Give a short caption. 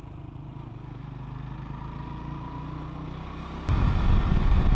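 Motorcycle engine running steadily on the move.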